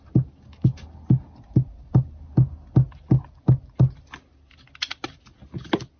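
A stamp and ink pad tapped together about ten times in a quick, even rhythm as the stamp is inked, followed by a few lighter clicks of the pad or block being handled.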